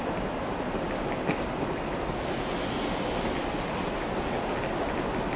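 Steady rumble of a ChS7 electric locomotive hauling a passenger train slowly in toward the platform, with a couple of faint clicks about one to one and a half seconds in.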